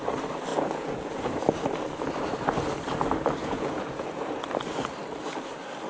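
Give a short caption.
Steady wind rush on the microphone while riding a fat bike, with scattered small clicks and knocks.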